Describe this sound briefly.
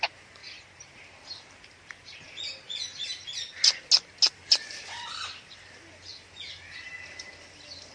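White Indian ringneck parakeet making faint short chirps and clicks in scattered bunches, with a few longer single chirps between them.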